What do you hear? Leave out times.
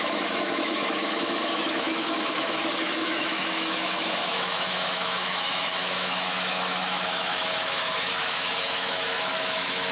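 Reversible vibratory plate compactor running steadily, its engine and vibrating plate working over loose gravel. The engine note wavers slightly in pitch as the machine is steered.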